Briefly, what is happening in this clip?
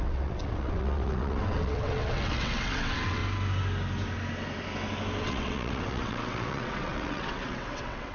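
Street traffic.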